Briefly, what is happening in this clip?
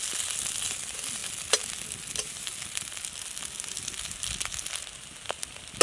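Small fish frying in oil in a metal wok, sizzling, with a metal spatula scraping and stirring them against the pan.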